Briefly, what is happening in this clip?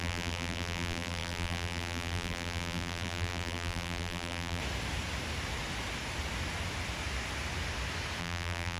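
Small waves breaking and washing up on a sandy beach: a steady rushing noise.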